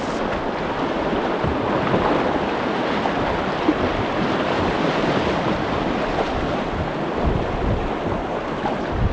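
River rapid water rushing and splashing around a whitewater kayak moving through choppy current, with low wind buffeting on the microphone.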